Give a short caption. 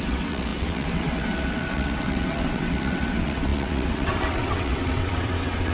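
Steady jet-turbine noise on an airport ramp: a low rumble under a wide hiss.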